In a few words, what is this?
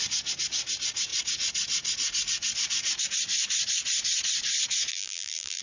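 sanding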